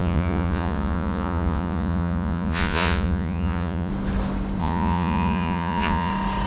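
City street traffic: a motor vehicle's engine running close by with a steady low hum, a brief hiss about two and a half seconds in, and a steady high whine starting about four and a half seconds in.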